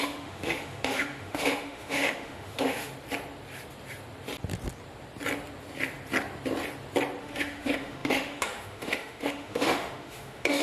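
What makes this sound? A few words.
spoon scraping pot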